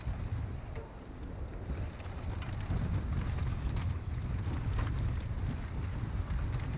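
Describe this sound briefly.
Wind buffeting the microphone of a head-mounted camera on a mountain bike descending a dirt forest trail at speed, a steady low rumble, with tyre noise on the dirt and scattered short knocks and rattles from the bike over roots and rocks.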